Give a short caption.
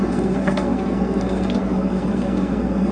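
A few faint clicks and scrapes of a wrench on the plastic water-line nut at a refrigerator's water inlet solenoid valve, over a steady low hum.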